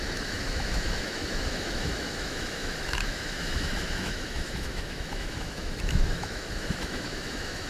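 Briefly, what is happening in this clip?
Ocean surf breaking and washing up a sand beach, with wind on the microphone.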